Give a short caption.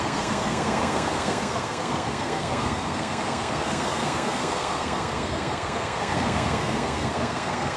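Surf from a calm sea.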